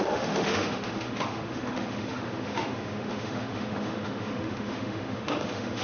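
A few light clicks and rustles of small carburetor kit parts being handled, over a steady low hum.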